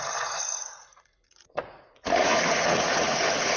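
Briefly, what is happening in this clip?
A ratchet turning a 13 mm socket to back out panel bolts.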